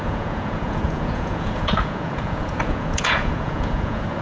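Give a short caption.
Computer keyboard keystrokes and mouse clicks: a couple of single sharp clicks.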